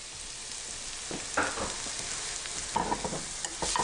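Minced garlic sizzling in oil in a nonstick frying pan on medium-low heat, with a steady hiss. A metal spoon stirs and scrapes it against the pan a few times from about a second in.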